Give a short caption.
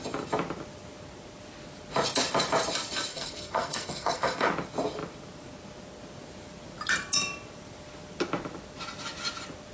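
Watercolour painting tools clinking against glass and ceramic in four quiet bursts of small clinks and rattles.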